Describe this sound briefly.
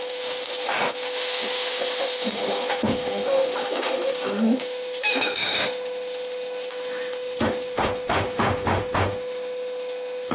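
Garlic, green chillies and cumin sizzling in hot oil in a steel kadhai, stirred with a slotted steel spoon.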